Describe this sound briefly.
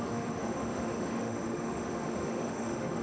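Cabin noise inside a Bombardier CRJ-200 regional jet on approach.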